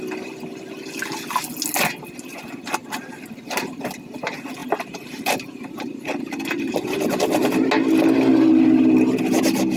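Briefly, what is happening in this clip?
Wet clothes being scrubbed by hand, cloth rubbed against cloth in irregular strokes with scattered sharp clicks and knocks.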